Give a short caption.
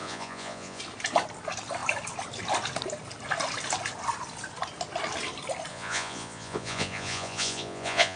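Water splashing and dripping in a plastic tub as a baby macaque is washed with handfuls of water.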